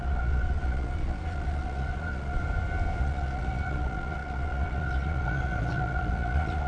Fongshan, Kaohsiung - Side of the tracks
高雄市 (Kaohsiung City), 中華民國, 17 March 2012, 13:31